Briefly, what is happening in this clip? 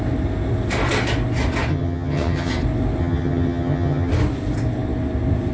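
Inside a passenger train carriage.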